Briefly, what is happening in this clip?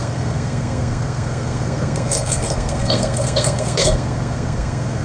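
Industrial lockstitch sewing machine stitching a trouser seam in short, slow runs, its needle mechanism ticking in small clusters over a steady low motor hum.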